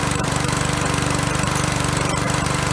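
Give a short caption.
Walk-behind rotary lawnmower's small petrol engine, just started, running steadily at a constant speed with no misfire or stalling. The engine's broken flywheel and ignition-pickup mounts have been rebuilt with JB Weld, and the repair holds under running.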